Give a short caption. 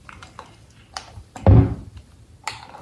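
Fingers pressing and poking thick slime in a glass bowl: sparse small sticky clicks and crackles.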